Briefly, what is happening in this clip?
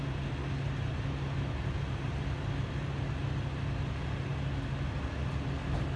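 Rear-loader garbage truck's diesel engine idling.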